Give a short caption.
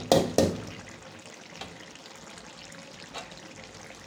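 Chicken and softened tomatoes sizzling in an iron karahi while a spatula stirs and scrapes, knocking against the pan off and on.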